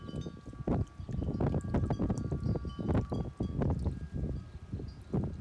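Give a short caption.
Wind chimes ringing, several overlapping held tones that fade and are struck again, under loud irregular low gusts of wind buffeting the microphone.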